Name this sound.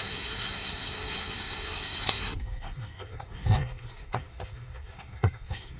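squirrel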